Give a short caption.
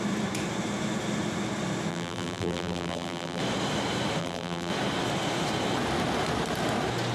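Kitchen machinery running steadily.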